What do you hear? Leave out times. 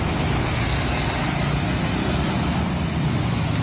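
Road traffic with motorcycles and cars passing, a steady low rumble of engines and tyres.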